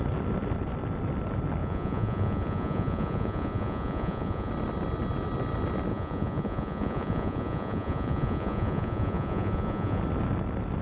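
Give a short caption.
Baby Ace RC model airplane's motor and propeller running steadily in flight, heard from a camera on board: a steady high whine over a heavy rush of wind.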